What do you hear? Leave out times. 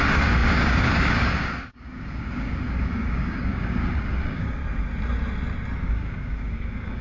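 Arctic Cat 1000 XT ATV's V-twin engine running under way with heavy wind rush on the microphone.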